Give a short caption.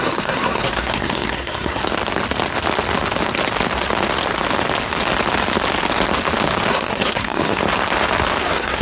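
Heavy rain falling steadily, a dense patter of drops hitting the tarp overhead and the ground around it.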